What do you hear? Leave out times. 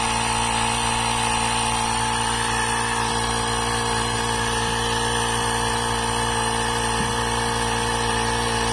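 Portable electric tire-inflator air compressor, built into an Asperx AX260 jump starter, running steadily under load as it pumps a car tire up from 30 toward 35 psi.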